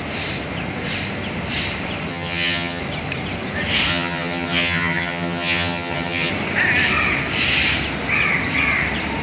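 Crows cawing now and then over steady outdoor background noise, with a small bird chirping quickly and repeatedly through the middle.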